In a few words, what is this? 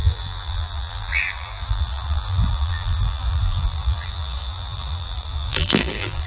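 rifle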